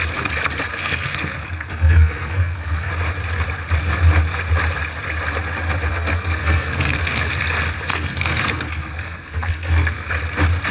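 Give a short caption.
Wind buffeting the deck-mounted microphone in uneven gusts, over a steady rush and spray of water along the hull of a Laser sailing dinghy driven hard in strong wind.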